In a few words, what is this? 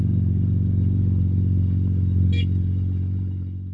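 car engine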